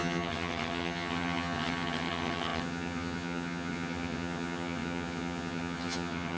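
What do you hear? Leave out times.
Backhoe loader's diesel engine idling steadily.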